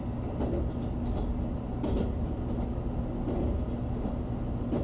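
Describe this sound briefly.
JR Kyushu 787-series electric limited express running at speed, heard inside the passenger car.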